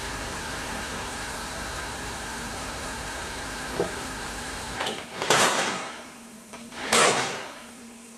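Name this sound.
truck door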